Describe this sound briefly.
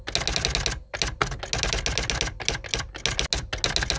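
Typewriter keys clacking in a rapid, steady stream of strikes, broken by brief pauses, as text is typed out.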